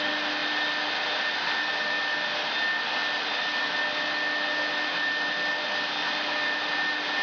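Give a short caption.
CNC router machine running: a steady, even whine with a hiss behind it, unchanging throughout.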